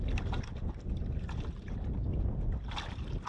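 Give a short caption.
Wind buffeting the microphone in a steady low rumble, with scattered clicks and rustles of a fishing rod and sabiki rig being handled.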